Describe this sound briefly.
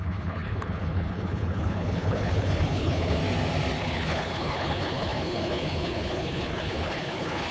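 Passenger train hauled by an SBB Re 421 electric locomotive passing by: a steady rush and rumble of wheels on rail.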